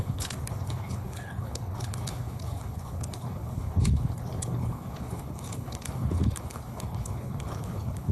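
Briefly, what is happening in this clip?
Wood logs burning in a fireplace, crackling and popping irregularly over a low, steady rumble of flame.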